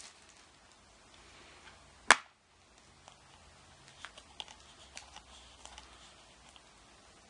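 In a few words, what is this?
shrink wrap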